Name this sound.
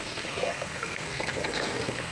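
water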